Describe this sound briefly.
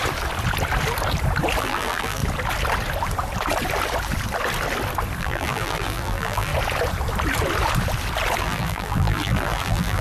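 Kayak paddles dipping and splashing in river water in irregular strokes, with wind noise on the microphone.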